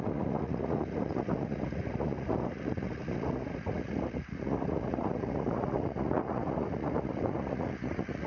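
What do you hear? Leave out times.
Farm tractor engine running steadily as it pulls a potato planter across the field, heard through a steady low rumble of wind on the microphone.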